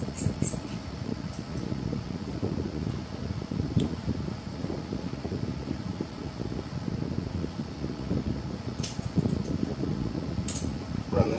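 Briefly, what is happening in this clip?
Hands working small metal hardware on an aluminium extrusion: rubbing and shuffling with a few light metallic clicks and taps, over a steady faint hum.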